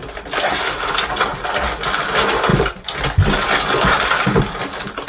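Continuous rustling and crinkling from a hand rummaging inside a Mott's snack box, with a few soft knocks of the box being handled.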